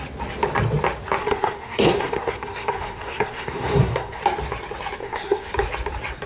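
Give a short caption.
Steel spoon beating a runny egg and melted-butter mixture in a ceramic bowl: rapid clinks and scrapes of metal against the bowl.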